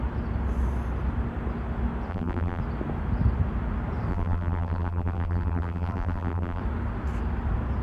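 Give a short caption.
Diesel-electric locomotives of a Union Pacific multi-unit consist running as they approach: a steady low rumble with a steady engine drone over it.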